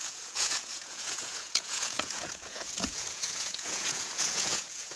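Footsteps crunching through dry leaf litter and twigs, with branches brushing past: a run of irregular crackles and snaps.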